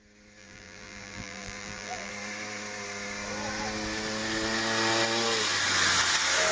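Small engine of a homemade motor-cultivator vehicle running at a steady speed, fading in and growing louder as it comes closer. About five and a half seconds in, the steady tone breaks up into a rougher, louder noise.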